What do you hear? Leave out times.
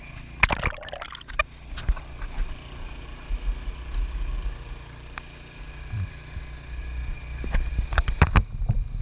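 Water sloshing and gurgling against the hull of a bamboo outrigger boat over a steady low rumble.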